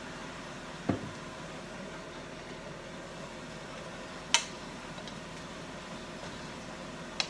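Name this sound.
cooking utensils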